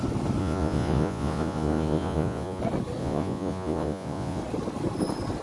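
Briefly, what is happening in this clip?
Motorcycle running with road noise, heard from the back of a motorcycle taxi riding through traffic.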